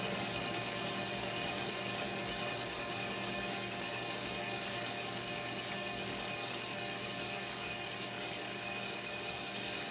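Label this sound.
metal lathe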